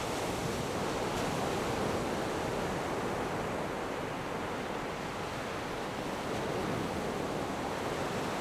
At the beach, Sound of the waves
Zoom H6 +RodeNT4
福建省, Mainland - Taiwan Border, 15 October 2014